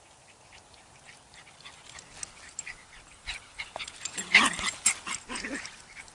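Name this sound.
dog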